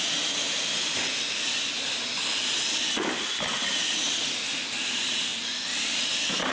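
R/C monster truck driving flat out on concrete: a steady high hiss and whine from its electric motors, gears and tyres, with short knocks about three and three and a half seconds in and again near the end.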